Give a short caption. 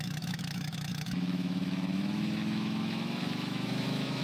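Moki R400 air-cooled five-cylinder radial engine of a large RC model aircraft running with a beefy sound, its propeller spinning.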